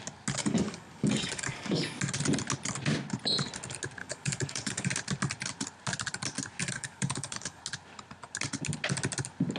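Typing on a computer keyboard: fairly faint, quick runs of key clicks with a couple of short pauses, as a sentence is typed out.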